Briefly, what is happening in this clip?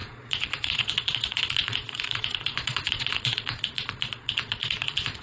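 Typing on a custom mechanical keyboard built with stock Gateron Cream Soda switches, GMK Devoted keycaps, TX stabilizers and a top-mounted POM plate, with paper-towel and force-break mods.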